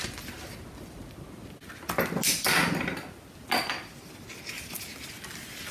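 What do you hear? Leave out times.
A sharp click as a handheld plier hole punch bites through a stack of paper.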